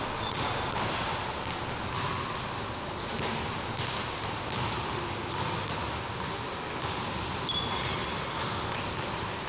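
A basketball bouncing and striking the rim and backboard in a gym, several separate knocks, with sneakers squeaking briefly on the hardwood floor about half a second in and again near the end.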